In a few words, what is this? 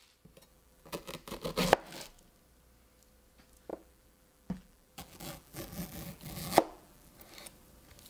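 knife chopping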